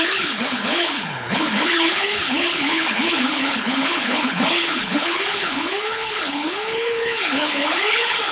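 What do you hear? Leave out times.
Losi 8ight RC buggy's small nitro engine revving up and down again and again as the car is throttled and slid around on smooth concrete.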